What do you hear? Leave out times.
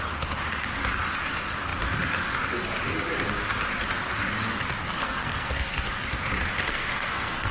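HO-scale model train running on KATO Unitrack, heard from a camera riding on it.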